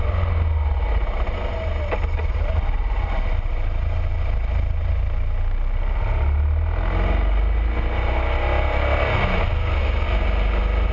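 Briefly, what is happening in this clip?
BMW R1200RT motorcycle's flat-twin boxer engine running under way, its pitch rising and falling with throttle and gear changes through the bends. Heavy wind rumble on the microphone runs underneath it.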